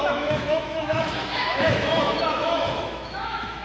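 Basketball dribbled on a gym floor, several bounces under half a second to a second apart, echoing in the large hall, with shouting voices over it.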